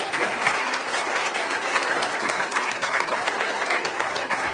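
Congregation applauding, a dense, steady clatter of many hands clapping.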